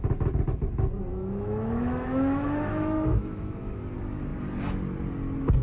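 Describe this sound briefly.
Sports car engines running loud and revving, across several cut-together clips.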